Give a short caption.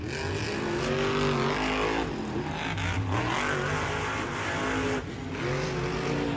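Monster truck engines, supercharged V8s, revving hard and falling back again and again, with the pitch climbing and dropping.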